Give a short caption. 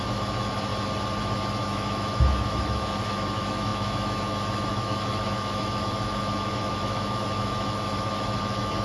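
Beko WTK74011W front-loading washing machine spinning its drum at speed.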